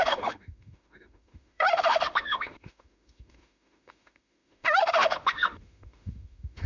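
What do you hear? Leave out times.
Loud bird calls.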